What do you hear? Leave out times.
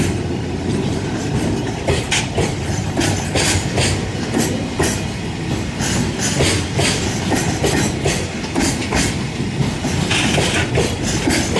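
Freight train passing.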